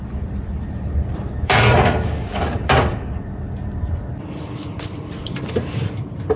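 Metal loaf tin set down on a metal oven baking tray: a loud clank about one and a half seconds in, a second knock a second later, then lighter clicks and scrapes as the tray is pushed in on its rails.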